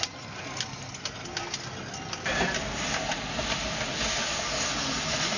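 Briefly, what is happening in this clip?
Busy restaurant kitchen ambience: indistinct voices over a steady machine hum, with scattered clicks and clatter.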